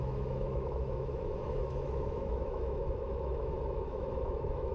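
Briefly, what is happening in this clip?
Steady rush of wind and road noise picked up by a camera riding along on a moving bicycle, with a constant low rumble underneath.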